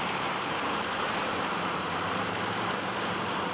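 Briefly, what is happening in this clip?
Ford 640 tractor's four-cylinder engine running steadily.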